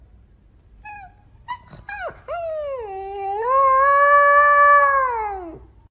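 Husky-type puppy howling: a few short yelps and whimpers about a half and one and a half seconds in, then one long howl of about three seconds that holds steady and falls away at the end.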